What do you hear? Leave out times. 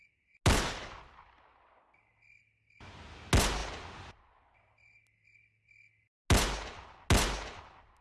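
Pistol gunshots, five in all.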